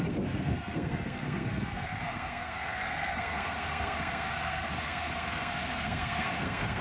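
LNER A4 class steam locomotive running tender-first towards the platform: a steady rumble of the moving engine and train, growing a little louder as it comes closer.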